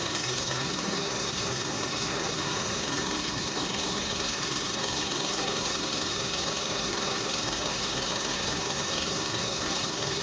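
Dental clinic machinery running steadily with an even mechanical whir, unchanged while the patient sits down and the handpiece is brought to his teeth.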